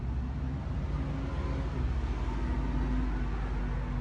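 City street traffic: a steady, loud rumble of passing motor vehicles with faint engine hum.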